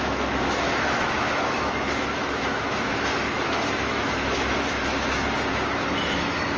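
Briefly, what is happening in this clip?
Small on-track rail maintenance machine's engine running steadily as the machine creeps along the track.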